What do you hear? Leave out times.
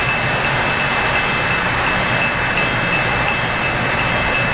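O-gauge model freight train rolling past close by: a steady rushing clatter of metal wheels on the track, with a faint steady whine and a regular light ticking.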